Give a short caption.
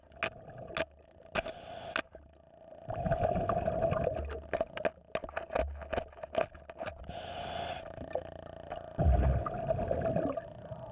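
Underwater, a hand scraper ticks and clicks against a barnacle-crusted boat hull as the marine growth is knocked off.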